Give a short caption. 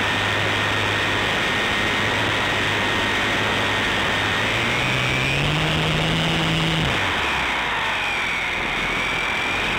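Electric motor and propeller of an RC Super Cub LP whining under heavy, distorted wind rush.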